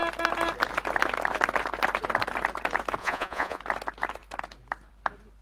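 A small crowd applauding a welcomed speaker: dense hand clapping that starts right away, thins out and dies away near the end.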